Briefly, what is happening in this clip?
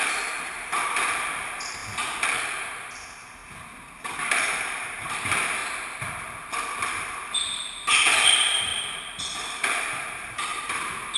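Squash rally: the ball cracking off rackets and the court walls, each hit echoing in the enclosed court, with shoes squeaking on the wooden floor.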